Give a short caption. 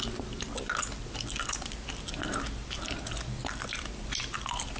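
Chewing of candy-coated gum: a string of irregular sharp clicks, a few standing out louder than the rest.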